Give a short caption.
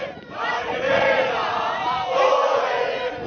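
A group of footballers and children shouting and chanting together in celebration, many voices at once in loud phrases with brief breaks between them.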